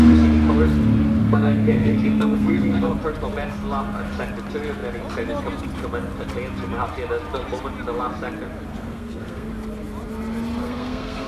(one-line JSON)
{"title": "Silverstone Circuit, Towcester, UK - british motorcycle grand prix 2021 ... moto two ...", "date": "2021-08-27 10:55:00", "description": "moto two free practice one ... maggotts ... dpa 4060s to Zoom H5 ...", "latitude": "52.07", "longitude": "-1.01", "altitude": "158", "timezone": "Europe/London"}